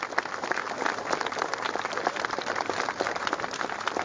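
Large crowd of spectators applauding, a dense, steady patter of many hands clapping.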